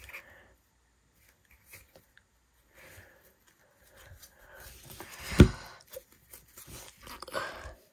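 A thick stack of trading cards being handled: faint sliding and rustling of card stock as the stack is split and its halves moved around, with one sharp click a little past halfway.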